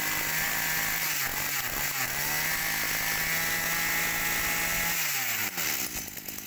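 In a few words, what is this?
brush cutter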